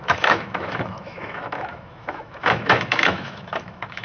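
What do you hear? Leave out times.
Claw hammer striking the wooden case of an old upright piano, with wood cracking and splintering. The sharp knocks come one at a time.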